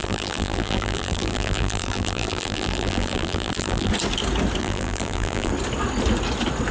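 Irregular light clicks and taps of footsteps and dog paws on wooden dock boards, over a steady low rumble.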